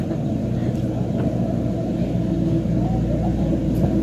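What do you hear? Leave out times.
A steady low engine drone with a held hum runs throughout. Faint voices and a few light knocks sit over it.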